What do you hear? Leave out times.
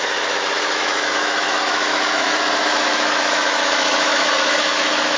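Steiger PTA-325 Panther III four-wheel-drive tractor's 325 hp diesel engine running steadily under load as it pulls a strip-till bar through the field.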